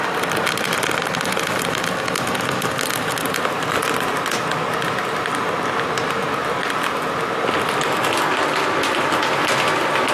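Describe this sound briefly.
Wood fire burning in a brick firebox: a steady hiss of flame with frequent sharp crackles and pops.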